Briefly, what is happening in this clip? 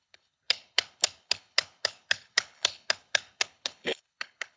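Spyderco high impact ceramic Mule Team blade chopping into a piece of wood.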